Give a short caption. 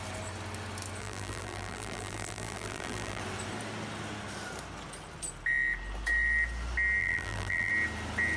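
Komatsu GD675 motor grader's diesel engine running steadily.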